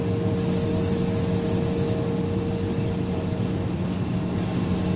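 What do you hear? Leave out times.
Cabin noise of an Embraer E-175 airliner taxiing at low power, heard from a window seat over the wing: its turbofan engines and cabin air make a steady hum with a few held tones.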